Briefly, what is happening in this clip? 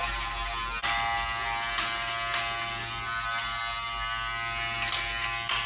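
Electric hair clippers running with a steady buzz.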